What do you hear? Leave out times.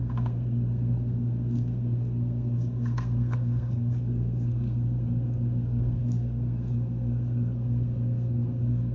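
A steady low hum throughout, under faint wet squishy chewing and small handling clicks as someone eats a chicken sandwich.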